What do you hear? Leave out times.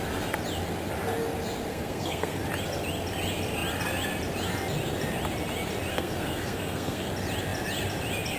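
Crows cawing again and again, with quick series of higher bird chirps later on, over a steady low rumble of city background noise.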